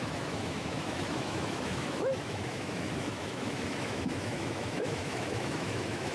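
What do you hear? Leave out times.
River water rushing over rocks and small rapids: a steady, even rush of water.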